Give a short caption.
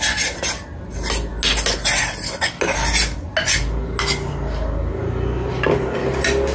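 A ceramic soup spoon clinks and scrapes against a ceramic bowl in many quick, irregular taps while stirring cornstarch and water into a slurry.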